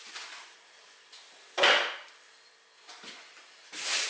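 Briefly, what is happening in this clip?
Guide-coat applicator pad rubbed over a filler-coated steel body panel.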